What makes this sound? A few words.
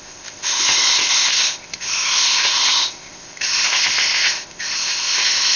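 toy motor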